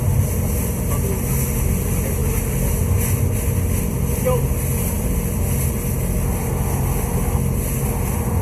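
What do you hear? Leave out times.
Steady low rumble of a running engine, with faint indistinct voices in the background.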